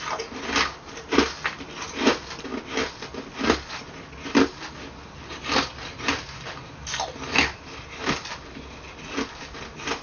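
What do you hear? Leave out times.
Refrozen shaved ice being chewed close to the microphone.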